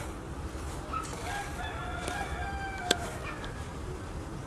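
A rooster crowing once, one long call of about two and a half seconds, with a single sharp click about three seconds in.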